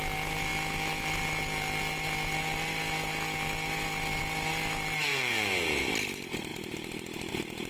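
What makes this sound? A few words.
brush cutter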